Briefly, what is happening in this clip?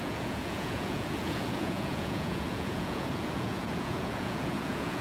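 Ocean surf: a steady rush of waves breaking and washing in, swelling a few times as a wave breaks.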